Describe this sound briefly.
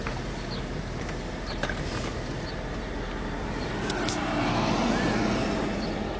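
Car running and moving, heard from inside its cabin: a steady low engine hum with road noise that swells a few times.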